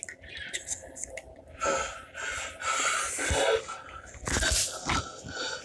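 Rustling and scraping with several sharp knocks, the loudest a cluster about four and a half seconds in: handling noise from a device being moved or covered.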